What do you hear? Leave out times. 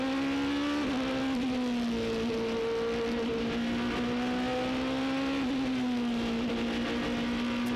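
Race car engine at full throttle, heard loud and close from the cockpit. Its pitch climbs, drops back at each gear change or lift, and climbs again, over and over.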